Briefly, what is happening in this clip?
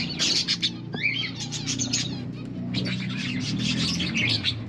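A flock of budgerigars chirping and squawking in quick, overlapping bursts.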